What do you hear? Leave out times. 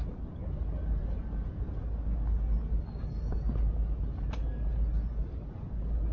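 Outdoor city ambience: a steady low rumble of traffic.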